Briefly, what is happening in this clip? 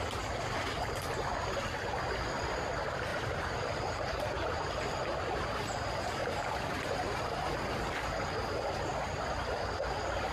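Steady rush of a forest stream under a constant high insect drone.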